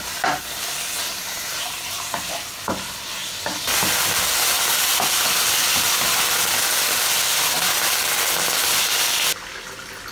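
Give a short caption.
Chicken pieces sizzling in hot oil in a nonstick wok, with the clacks and scrapes of a plastic spatula stirring and turning them against the pan.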